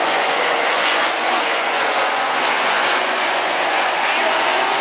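A pack of winged RaceSaver sprint cars circling a dirt oval, their 305 cubic-inch V8 engines running together at several different pitches in a loud, steady drone.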